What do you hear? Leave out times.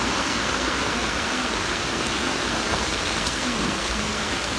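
Steady rushing of a shallow stream flowing over riffles, an even water noise with no break.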